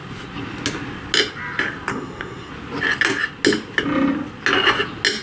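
Clear acrylic rolling pin rolling out a thin sheet of air-dry modelling clay on a hard board, giving a run of irregular sharp clicks and knocks as it is pushed and set down under the hands.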